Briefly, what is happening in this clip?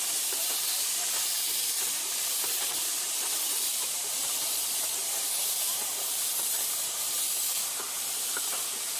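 Steady loud hiss of steam from a 15-inch-gauge steam locomotive pulling away, the steam escaping at the front of the engine as from open cylinder drain cocks. Its passenger coaches roll past with light clicks of wheels over the rails.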